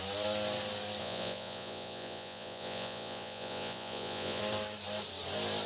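Ogawa 26cc multi-tool brush cutter engine revving up at the start, then running steadily at high speed, its nylon trimmer line spinning against the grass between concrete paving slabs.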